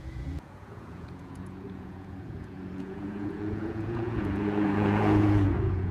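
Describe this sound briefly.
High-performance car engines on a street in several cuts.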